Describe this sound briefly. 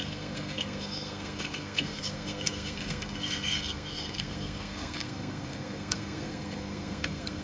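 Small scattered clicks and rustles of through-hole components being pushed into a printed circuit board and their thin wire leads bent over, with a faint steady hum underneath.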